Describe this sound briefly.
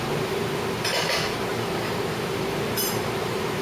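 A handful of sharp, irregularly spaced metal clicks and clinks from hand tools working the cam bearing installer on a Harley Twin Cam 88 engine, over a steady low hum.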